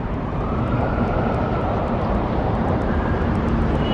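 A steady rumbling noise that swells up out of silence, with a faint whoosh rising and falling in pitch and light, quick ticking above it.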